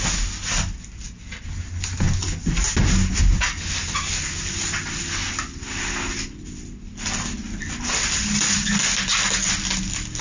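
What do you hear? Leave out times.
Bubble wrap and plastic packaging rustling and crackling as a wrapped item is handled and unwrapped, with many small irregular crackles.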